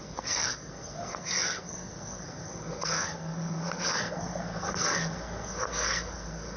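Kitchen knife slicing a peeled raw potato into thick slices on a wooden chopping board: a crisp cutting sound about once a second, with a few sharp taps as the blade meets the board.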